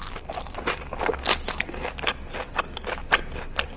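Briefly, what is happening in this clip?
Close-miked chewing and biting of pepperoni pizza topped with cheesy alfredo pasta: a steady run of short mouth clicks and crunches.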